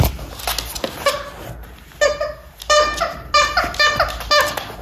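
Squeaker inside a plush monkey toy squeaking as a rat terrier bites it: about five short, high squeaks from about two seconds in, after a few light knocks of paws and toy on a wooden floor.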